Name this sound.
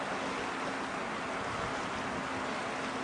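wind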